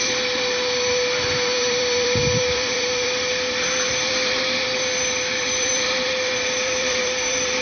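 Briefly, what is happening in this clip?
Stainless-steel drum wet-and-dry vacuum cleaner running steadily with a constant whine over its rushing hiss, its hose vacuuming a car's interior.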